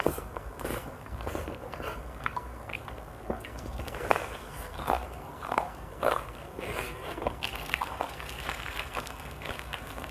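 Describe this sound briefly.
A person biting and chewing crispy fried chicken close to the microphone.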